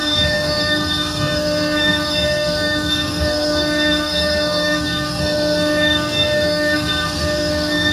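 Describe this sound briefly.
Okuma Blade T400 mill-turn spindle driving a six-flute ceramic end mill at 18,000 rpm, dry-milling Inconel 718: a steady whine of spindle and cut that holds unbroken, without pauses.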